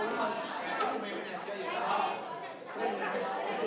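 Indistinct chatter of several voices talking over one another in a large, busy room.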